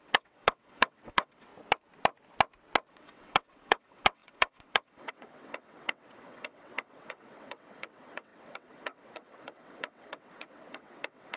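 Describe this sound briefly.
Machete chopping along the inside of a split bamboo half, knocking out its nodes.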